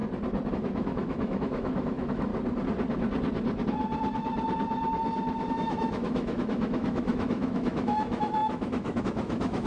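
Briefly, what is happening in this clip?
Two steam locomotives double-heading a passenger train at speed, their rapid exhaust beats growing steadily louder as they approach.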